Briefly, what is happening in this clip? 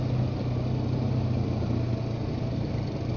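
Yamaha Kodiak 700 ATV's single-cylinder engine running steadily while riding along a trail, a continuous low engine hum with small swells in speed.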